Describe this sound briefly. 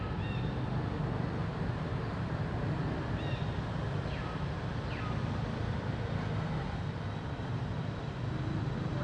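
Steady outdoor background rumble with short, high chirps and quick falling calls scattered through it.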